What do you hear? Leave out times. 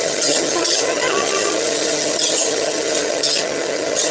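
Sliced green chillies and meat sizzling in a steel wok while a metal spatula scrapes and taps the pan as they are stir-fried, over a steady hum.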